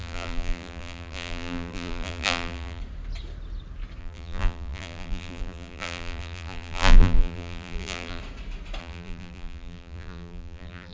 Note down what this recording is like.
beladen eines pickups mit eisen von einer baustelle, nachmittags, fieldrecordings international: social ambiences, topographic fieldrecordings